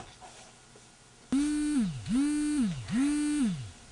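A mobile phone vibrating for an incoming call: three buzzes about a second apart, each starting abruptly, holding a steady hum, then sliding down in pitch as the vibration motor spins down.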